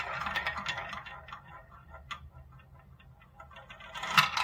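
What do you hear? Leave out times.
Small balls rolling and rattling through a plastic marble-run track, whirling round the spiral funnels and clicking as they drop from piece to piece.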